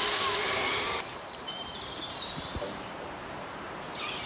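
An RC crawler's electric motor whining, wavering in pitch, over the crunch of tyres on dry leaves, cut off abruptly about a second in. Then quiet woodland with birds chirping briefly and a single knock.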